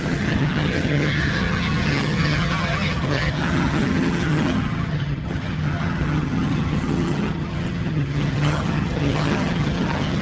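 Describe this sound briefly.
Motocross dirt bike engines revving hard and easing off, the pitch rising and falling several times over a steady low engine drone.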